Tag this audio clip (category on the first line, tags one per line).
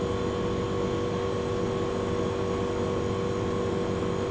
Sound effects > Other mechanisms, engines, machines
AMBIENCE
FRIDGE
SHOP